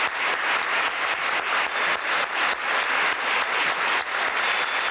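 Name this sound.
audience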